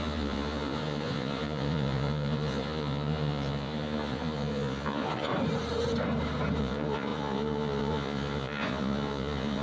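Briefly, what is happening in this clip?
Kobelco hydraulic excavator's diesel engine running steadily as it swings and works its bucket while loading soil.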